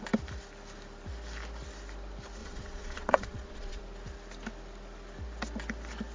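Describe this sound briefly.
Fabric strips being laid out and smoothed by hand on a padded pressing mat.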